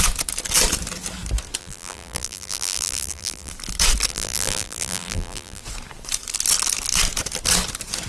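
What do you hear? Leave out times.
Foil trading-card pack wrappers being torn open and crinkled by hand: a run of irregular sharp rips and crackles.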